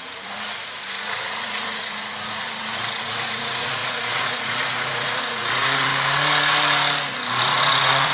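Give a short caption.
Off-road 4x4 vehicle's engine revving up and down, growing steadily louder as it comes closer.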